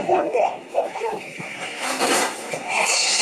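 Baby laughing and squealing, building to a loud, high-pitched squeal near the end.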